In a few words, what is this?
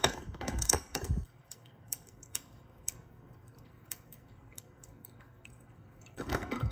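ice in glass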